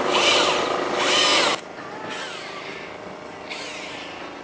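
Shimano Force Master 800 electric fishing reel's motor whirring in its automatic jigging mode, its pitch rising and falling with each pull. About two seconds in, it drops suddenly to a much fainter sound.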